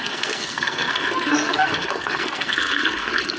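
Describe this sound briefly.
Water running steadily, a continuous rushing splash with a few light clicks over it.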